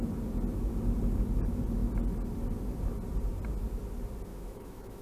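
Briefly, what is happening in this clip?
Car cabin noise from a moving car, picked up by a dash cam's built-in microphone: a steady low rumble of engine and tyres on the road.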